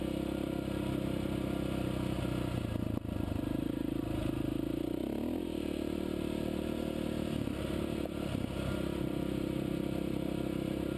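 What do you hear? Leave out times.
Off-road dirt bike engine running at a steady pace along a bumpy dirt trail, the revs dipping and picking up again a few times.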